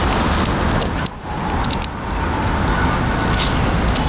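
Steady outdoor background noise with a low, uneven rumble and a few light clicks, with a brief drop in level about one and a half seconds in.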